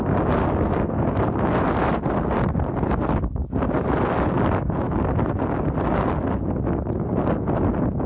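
Gusty wind buffeting the microphone on an exposed ridge, a loud rushing that swells and dips without letting up.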